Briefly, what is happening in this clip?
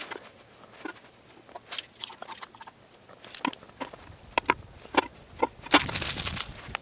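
Light clicks and taps of metal tongs and utensils as ramen toppings are laid into an aluminium mess tin.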